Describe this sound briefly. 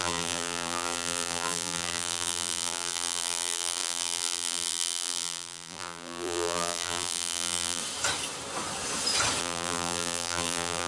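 Automatic wire mesh panel welding machine running: a continuous rapid clatter of the welding and wire-feeding mechanism over a steady hum.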